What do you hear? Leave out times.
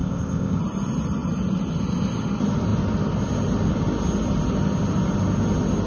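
Airbus AS350 Écureuil helicopter spinning up on the ground: the turbine and rotor run with a low tone that climbs slowly in pitch and grows louder.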